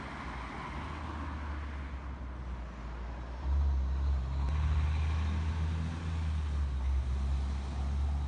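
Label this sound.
truck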